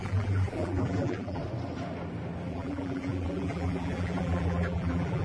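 Diesel engine of a Doosan crawler excavator running steadily with a low hum while the machine swings its boom and lifts its bucket.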